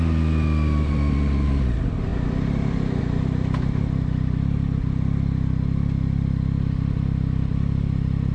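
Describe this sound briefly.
Yamaha MT-09 SP's inline three-cylinder engine heard on board while riding.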